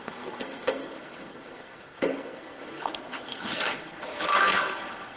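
Metal clinking, knocking and scraping as an air compressor is worked loose and pulled off a truck diesel engine. A sharp knock comes about two seconds in, and the loudest metal scrape about four and a half seconds in.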